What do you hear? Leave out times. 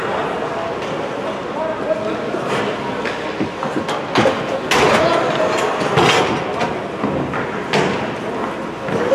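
Ice hockey rink ambience: a murmur of voices with scattered sharp knocks of sticks and puck.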